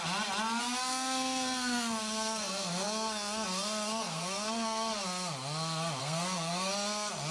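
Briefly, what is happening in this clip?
Two-stroke chainsaw running at high revs.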